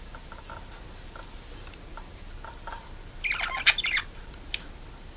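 Pet budgerigars making faint short chirps, then a brief burst of louder, higher chirping about three and a half seconds in.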